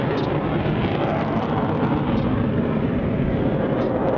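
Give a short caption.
Jet noise from a Su-30MKM fighter's twin AL-31FP afterburning turbofans, heard from the ground as the aircraft manoeuvres overhead. The noise is loud and steady.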